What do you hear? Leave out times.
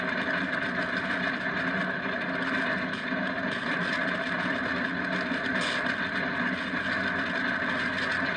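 Steady rush of wind and tyres on asphalt, heard from onboard an engineless downhill kart running at speed.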